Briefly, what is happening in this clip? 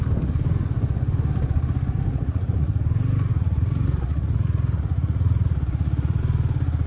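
Yamaha motorcycle engine running steadily at low revs while being ridden slowly.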